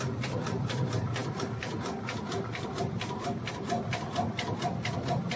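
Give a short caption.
Automatic paper carton erecting machine running.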